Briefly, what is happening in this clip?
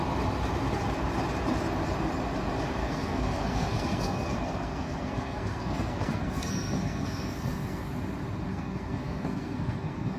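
Croatian Railways (HŽ) electric multiple unit train running past with a steady rumble and hum.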